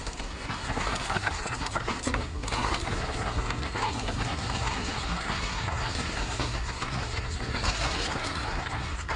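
Mountain bike descending a loose dirt trail at speed: heavy wind buffeting on the camera's microphone, with tyres on loose dirt and a steady run of rattles and knocks from the bike.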